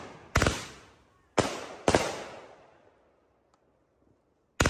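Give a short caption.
Consumer aerial fireworks firing and bursting overhead.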